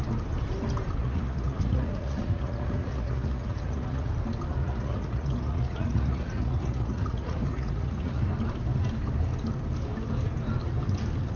Recorded with a H4n in stereo mode, take from the garden of the Santropol restaurant.
Drums from the Mont Royal.
Fountain in the garden.
Trafic.
People talking and passing by.
Dishes.